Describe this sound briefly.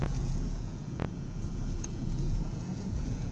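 A vehicle's engine running, heard from inside the cabin as a steady low rumble.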